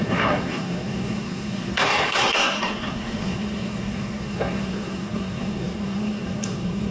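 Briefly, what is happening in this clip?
Beaten eggs poured into a hot pan of browned sausage, sizzling over a steady low hum.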